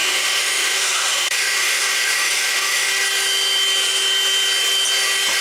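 Electric hand mixer running at a steady speed, its two metal beaters whipping cream in a glass bowl until it thickens; a steady motor whine.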